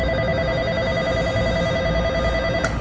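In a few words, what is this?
station bell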